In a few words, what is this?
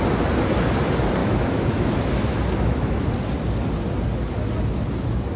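river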